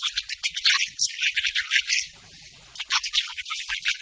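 A man speaking, heard only as thin, hissy high-pitched fragments of his syllables with the lower part of the voice missing, so that it sounds like a rattle more than words. There is a short pause a little after two seconds in.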